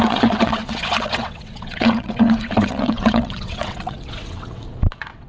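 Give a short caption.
Water sloshing and splashing, with small knocks, as a plastic toy dump truck is scrubbed by hand in a bucket of muddy water.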